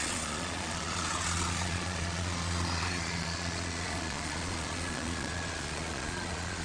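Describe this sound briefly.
Class 37 diesel-electric locomotive's English Electric V12 engine running with a steady low rumble.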